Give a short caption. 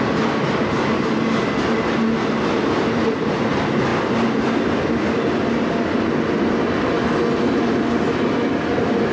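Autorack freight cars rolling past close by: the steady, loud rumble and clatter of steel wheels on rail, with a steady hum running under it.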